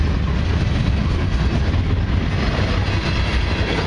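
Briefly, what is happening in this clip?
A CN mixed freight train's boxcars and tank cars rolling steadily past close by: a continuous rumble of steel wheels on rail with clickety-clack over the rail joints.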